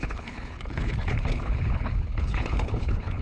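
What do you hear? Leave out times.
Commencal Meta V4.2 enduro mountain bike ridden fast down dirt singletrack: tyres rumbling over packed dirt and roots, with many quick clicks and rattles from the bike and wind buffeting the microphone.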